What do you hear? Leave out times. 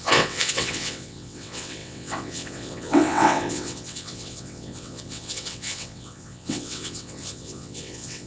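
Scattered metal clinks and knocks as a rusted rear knuckle, hub and brake rotor assembly is worked loose by hand.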